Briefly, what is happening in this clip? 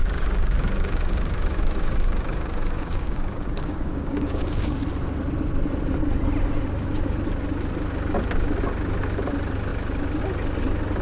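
A boat's outboard motor idling with a steady low rumble.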